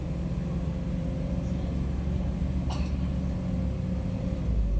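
Cabin sound of a MAZ-105 articulated city bus under way: a steady low diesel engine and road drone with a faint steady whine above it. A brief sharp click comes about three seconds in, and the low drone changes pitch near the end.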